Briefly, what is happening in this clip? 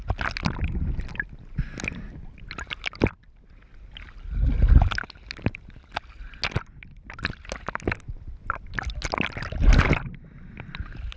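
Water splashing and sloshing close to the camera, with irregular thumps and crackles.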